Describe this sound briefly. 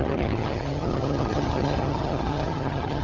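Wind rushing over the camera microphone and a snowboard's edges scraping over packed, groomed snow.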